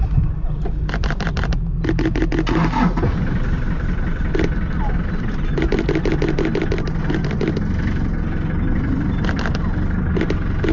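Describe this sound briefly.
A safari jeep's engine idling steadily, with short bursts of rapid clicking several times over it.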